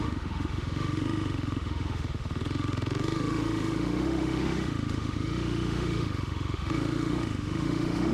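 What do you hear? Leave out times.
Kawasaki KLX300R's single-cylinder four-stroke engine being ridden hard.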